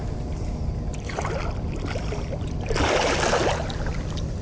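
Water splashing as a hooked catfish thrashes at the surface beside the boat, loudest in a short burst about three seconds in, over a steady low rumble.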